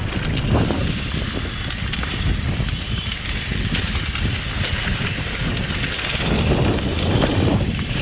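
Wind buffeting an action camera's microphone as a mountain bike rolls down a dirt singletrack, with tyre and trail noise under it and a few short clicks and rattles from the bike near the end.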